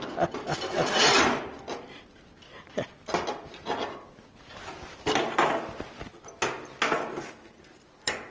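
Thin sheet-metal inner fender panel being shifted and clamped with locking pliers on a workbench: metal scraping and rubbing in several short swells, with a few sharp clicks and knocks.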